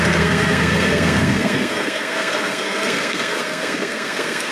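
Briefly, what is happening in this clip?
Landini Legend 130 tractor engine running as it pulls a Claas Variant 280 round baler through straw.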